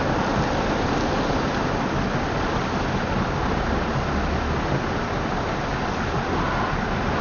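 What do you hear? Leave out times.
Volvo 260 wheel loader's diesel engine working as it tips bucketloads of crushed rock into a truck trailer, with stones pouring and rattling into the load.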